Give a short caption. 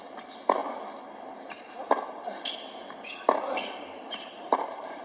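Tennis rally heard through a television's speaker.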